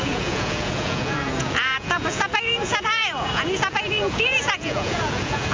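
A woman talking in Nepali, with a steady low rumble of street noise behind her voice.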